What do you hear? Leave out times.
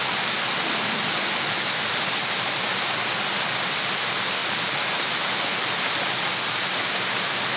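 Steady rain falling without letup, with a few sharp drip ticks here and there.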